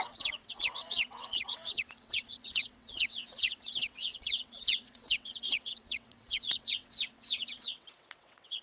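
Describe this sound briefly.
Chickens.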